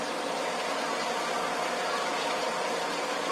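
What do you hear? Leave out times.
A steady mechanical hum over a constant hiss.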